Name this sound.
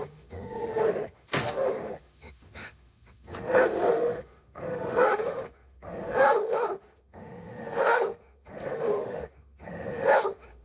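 dog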